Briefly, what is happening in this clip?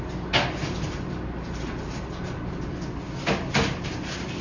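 A few light knocks from a stainless-steel cookie cutter being handled and pressed into rolled-out cookie dough on a steel worktop.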